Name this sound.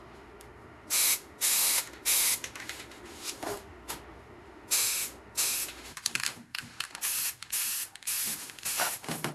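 spray can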